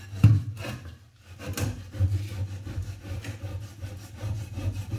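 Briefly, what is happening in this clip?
Scrubbing a burnt nonstick frying pan with a scouring pad in a stainless steel sink: rapid back-and-forth rasping strokes, gritty with baking soda, scouring off burnt-on residue.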